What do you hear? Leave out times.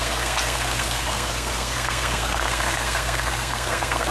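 Chicken pieces deep-frying in hot oil: a steady, dense sizzle full of fine crackles and small spitting pops, over a low hum.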